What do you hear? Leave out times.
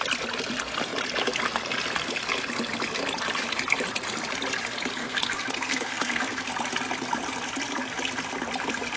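Shrine spring water trickling and running steadily over stone.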